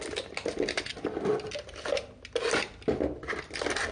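Plastic toy packaging crinkling and crackling in irregular rustles and clicks as the figures are handled and worked free of their wire ties.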